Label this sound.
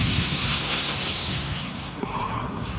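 tent fabric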